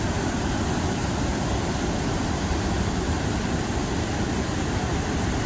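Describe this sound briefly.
Athabasca Falls, the Athabasca River thundering over the falls and into its narrow gorge: a loud, steady rush of falling water.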